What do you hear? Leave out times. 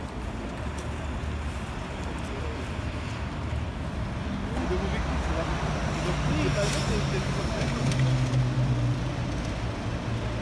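Outdoor city ambience: road traffic running steadily with people's voices in the background.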